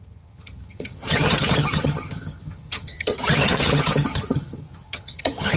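Honda GCV lawnmower engine pulled over three times on its recoil starter, each pull a short burst of fast cranking pulses. The engine has been primed with gasoline but turns over without firing.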